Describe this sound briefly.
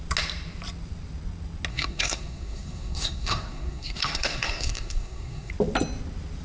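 Handling of the loading gear for a black powder muzzle-loading pistol: irregular small metallic clicks, taps and knocks.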